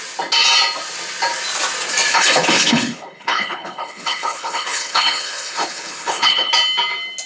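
Steel clanking and rattling as a lifting frame's steel uprights and chain are taken down. Irregular knocks come throughout, loudest a second or so in and around two seconds in, and a few ringing metal notes follow near the end.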